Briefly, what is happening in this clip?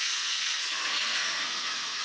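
Floodwater in an overflowing creek rushing and churning white against a metal pipe laid across the current: a steady rush of water.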